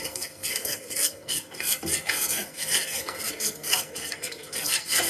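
Wire whisk stirring thick dosa batter in a stainless steel bowl: faint, repeated scraping strokes and light clicks of the wires against the bowl.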